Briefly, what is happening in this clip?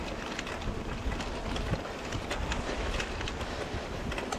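Mountain bike rolling over a bumpy grassy trail, heard through a handlebar-mounted camera: a steady low rumble of tyres and frame, with irregular knocks and rattles as the bike jolts over bumps.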